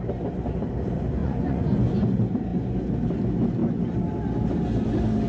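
CPTM Series 2000 electric multiple unit standing at the platform, its traction and electrical equipment giving a steady hum of several held tones.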